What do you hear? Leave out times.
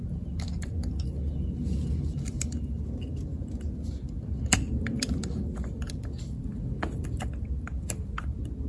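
Irregular small metal clicks and ticks as coil springs and pins are pushed into a Lokka automatic locker inside a differential carrier with a steel pick, over a low steady background hum.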